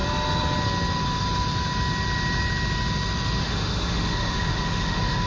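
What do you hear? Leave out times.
Steady cabin drone of a small aircraft in flight: a constant low engine and airflow rumble with a steady high whine over it.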